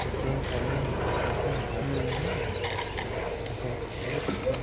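Outdoor ambience of a bike polo game in play: a steady low rumble with a few faint knocks and clicks, and one sharper click at the very end.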